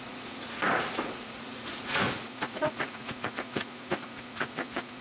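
Knife slicing through a head of red cabbage onto a plastic cutting board: two slower slicing cuts, then, from about two and a half seconds in, quick sharp knife strokes on the board, a few per second.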